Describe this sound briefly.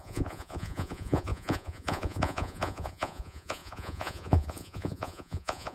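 Screwdriver turning the mounting screw of a car's mass airflow sensor in its plastic intake housing.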